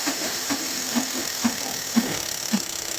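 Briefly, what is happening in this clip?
Bicycle drivetrain being turned by hand on an upturned bike: the chain runs over a multi-speed freewheel with its ratchet pawls clicking, a rapid steady clicking, as the freshly replaced freewheel is tried out.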